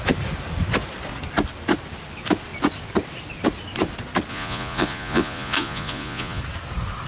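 A narrow-bladed digging tool on a wooden handle jabbed again and again into hard earth to dig out a small hole, about two sharp strikes a second. The strikes stop about five and a half seconds in, the last one the loudest.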